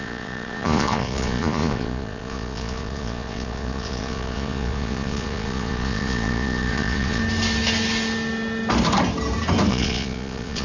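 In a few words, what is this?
roll forming machine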